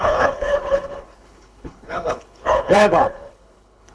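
A man's voice in three short bursts with pauses between them: speech only.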